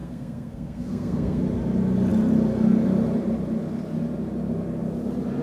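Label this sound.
rumble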